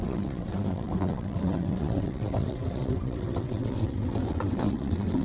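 Hard plastic wheels of a rolling suitcase rumbling and rattling steadily over asphalt as it is pulled along, with scattered small clicks.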